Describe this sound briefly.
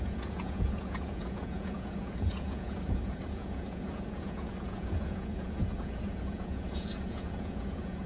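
Heavy rain beating steadily on a parked car, heard from inside the cabin over the car's engine idling.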